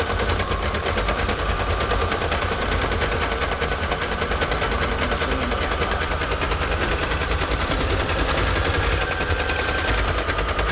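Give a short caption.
Bernina Artista 200 computerised sewing machine stitching out an embroidery through its embroidery module, the needle going in a fast, even run of clicks.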